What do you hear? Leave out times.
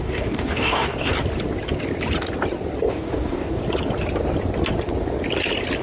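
Steady wind and water noise around a small boat at sea, with scattered faint clicks and knocks.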